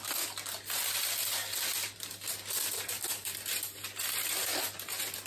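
Parchment paper crinkling and rustling as a baked pavlova sitting on it is handled and slid into place on a board, with irregular light clicks and taps.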